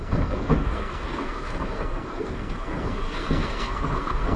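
Wind on the microphone and choppy sea water lapping against the hull of a small boat, an uneven rumbling noise.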